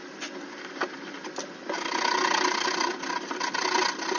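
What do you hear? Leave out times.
A hand blade sawing through the wall of an expanded polystyrene (thermocol) box, making rasping, scraping strokes. The strokes come in bursts with short pauses between.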